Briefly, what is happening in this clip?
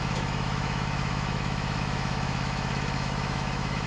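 Wood-Mizer LT35 HD portable bandsaw sawmill's engine idling steadily.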